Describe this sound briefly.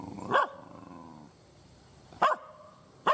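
A dog barking.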